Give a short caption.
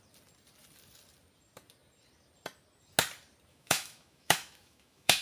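A hand tool striking wood: a light tap.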